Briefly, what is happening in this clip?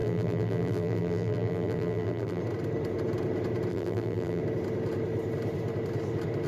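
2021 Nova Bus LFS Hybrid city bus under way, heard from inside: a steady engine drone with a hum from the hybrid drive.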